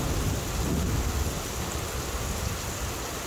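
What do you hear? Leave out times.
Steady heavy rain hissing.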